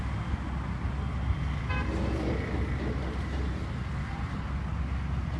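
Engine of a flatbed truck running with a steady low rumble as the truck moves slowly, with a brief high-pitched tone about one and a half seconds in.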